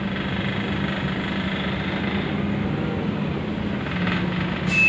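Cabin noise inside a Scania articulated city bus: the engine and drivetrain run with a steady low hum under road noise. Near the end a sudden hiss cuts in, with a high steady tone.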